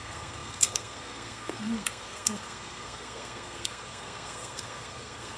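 Mouth sounds of eating siniguelas (Spanish plums): a handful of sharp crisp clicks as the firm fruit is bitten and chewed, with a brief low "mm" hum about two seconds in.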